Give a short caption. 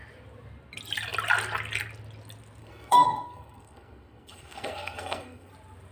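Water poured from a glass into a steel bowl of soaked sabudana (sago pearls) in several short pours.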